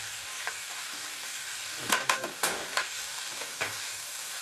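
Cabbage, carrot, beef and green pepper sizzling in a pan while a wooden spatula stirs them. A steady frying hiss, with a few sharp knocks and scrapes of the spatula against the pan, bunched about two to three seconds in and once more near four seconds.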